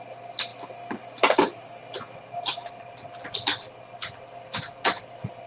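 Irregular light clicks and rustles of a gold-framed trading card being slipped into a clear plastic sleeve and handled, with one louder clack a little under one and a half seconds in.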